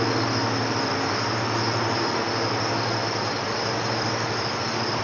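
Steady low background noise: an even hiss with faint high-pitched steady tones and a low hum, with no distinct events.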